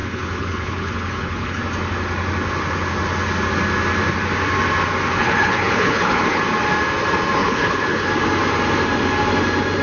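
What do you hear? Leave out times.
Amtrak Cascades Talgo passenger train rolling past, with its Siemens Charger diesel-electric locomotive going by at the rear.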